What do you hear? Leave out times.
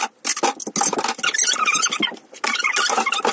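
Cardboard box and packaging rustling and crinkling in rapid, uneven crackles, with a few short pauses, as flat-pack trolley parts are lifted out.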